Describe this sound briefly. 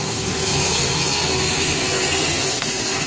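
Laser die-board cutting machine at work: a steady hiss of air blowing at the cutting head as it burns through the plywood board.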